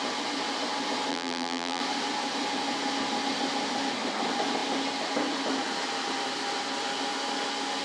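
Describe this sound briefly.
Small cordless screw-gun drill running at a steady, slow speed while boring a hole through the model jet's composite fuselage: an even motor hum with a constant whine.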